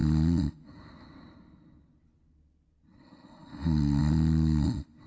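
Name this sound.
dog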